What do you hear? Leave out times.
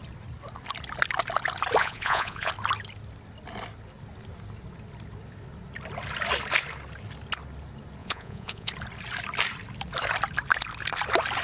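Water splashing and trickling in irregular bursts as hands wash and clean a squid in shallow stream water.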